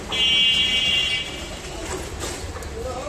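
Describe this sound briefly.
Caged budgerigars chattering with soft chirps and warbles while they feed.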